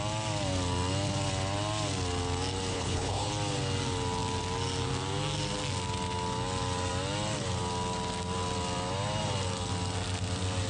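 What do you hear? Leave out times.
Gas string trimmer engines cutting thick overgrown grass.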